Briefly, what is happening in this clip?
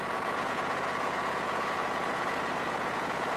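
Engine of a small off-road vehicle running loud and steady while it drives along a rough dirt track.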